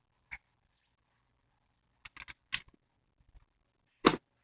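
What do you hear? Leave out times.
Sparse small clicks and knocks of a screwdriver and the plastic fan-blade hub as the blade is screwed back onto a box fan's motor shaft.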